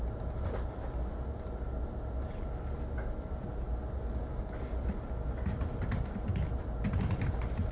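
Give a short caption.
Scattered clicks and taps from a computer mouse and keyboard at a desk.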